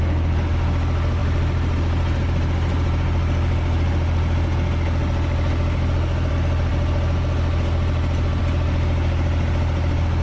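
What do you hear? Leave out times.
UTB 445 tractor's four-cylinder diesel engine running steadily, heard from inside the cab.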